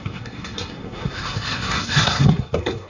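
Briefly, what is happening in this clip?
Kitchen food preparation: a few sharp knocks of utensils and containers on a wooden surface, with rubbing and scraping in between.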